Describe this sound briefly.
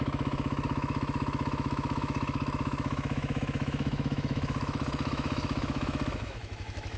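Dirt bike engine running under way.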